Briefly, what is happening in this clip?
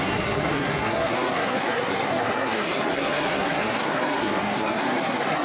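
Mitra tractor-mounted mist blower running at work.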